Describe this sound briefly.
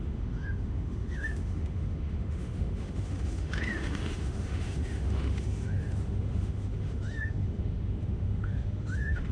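Kittens mewing.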